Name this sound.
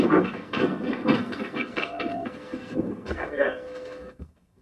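voice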